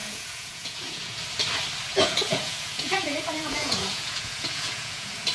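Duck meat frying in oil in a metal karahi, sizzling steadily while a spatula stirs it, clacking and scraping against the pan now and then.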